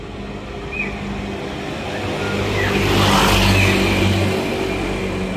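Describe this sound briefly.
A motorcycle passes close by.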